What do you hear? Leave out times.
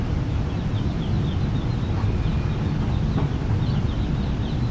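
Mallard ducklings peeping.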